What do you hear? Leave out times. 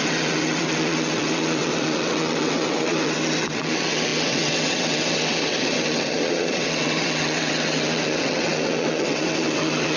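Pressure washer running and spraying water onto an evaporator coil to rinse out foamed coil cleaner: a steady hiss of spray over a steady pump hum.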